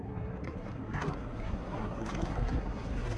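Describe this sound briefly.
Seawater splashing and sloshing around a head-mounted action camera at water level, with wind rumbling on its microphone.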